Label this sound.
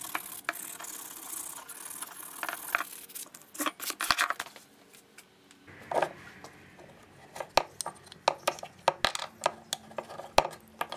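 sander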